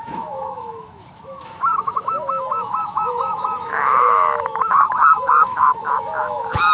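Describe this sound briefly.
Zebra doves (perkutut) singing.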